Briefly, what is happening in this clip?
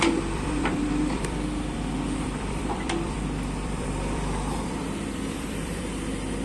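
JCB 3DX backhoe loader's diesel engine running steadily while the backhoe arm digs and dumps soil, with a few sharp knocks scattered through.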